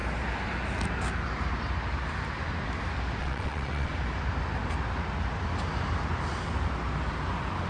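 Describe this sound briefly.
A steady, even roar of distant engine noise, with a heavy low rumble of wind on the microphone.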